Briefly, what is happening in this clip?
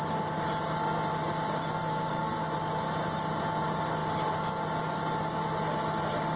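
Tractor engine running steadily under load while pulling a planter at field speed, a constant drone with a low hum and a steady whine above it.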